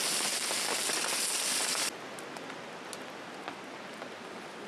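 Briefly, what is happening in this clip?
Steady hiss of rain, alternating with onions and burger patties sizzling in a skillet over a campfire. The hiss jumps louder and quieter at a few sudden changes, with a few sharp clicks.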